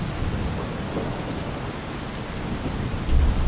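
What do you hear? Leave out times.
Thunderstorm: steady rain with rolling thunder.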